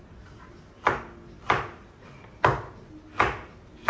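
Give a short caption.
Kitchen knife chopping vegetables on a cutting board.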